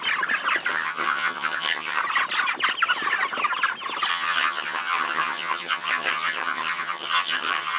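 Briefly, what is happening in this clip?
A flock of meat chickens calling in a dense, overlapping chorus of short cheeps, excited at feeding time.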